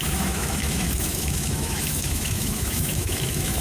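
Steady water sound in a hippo's pool: water running and lapping, with a few faint ticks.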